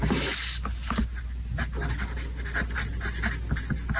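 Watercolour pencil scratching faintly on Bristol paper in quick, short strokes, sketching grass, with a longer, louder scrub about half a second in.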